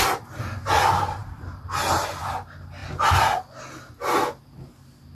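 A man breathing hard from exertion, about six loud breaths in and out, roughly one a second.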